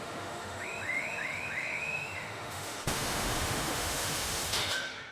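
Steady rushing hiss of liquid flowing through process equipment, with a faint hum and four short chirping squeaks in the first half. About two and a half seconds in it jumps suddenly to a louder gush of liquid pouring from a pipe outlet, which then fades out.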